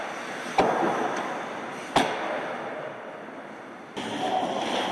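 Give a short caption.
Ice hockey play in a rink.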